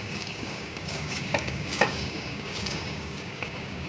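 Low, steady room hum with a few faint, light clicks and knocks from kitchenware being handled.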